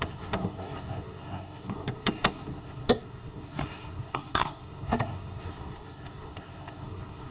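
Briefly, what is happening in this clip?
Irregular metallic clicks and clinks of a wrench and the brake master cylinder's mounting nuts being worked off the brake booster studs, over a steady low hum.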